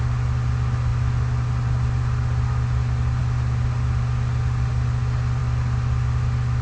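Steady low electrical hum with faint hiss: the recording's background noise. It is unchanging, with no other sound.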